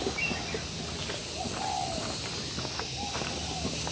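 A dove cooing: a few short, low, arching notes among other faint bird calls, over a steady high hiss and scattered light ticks.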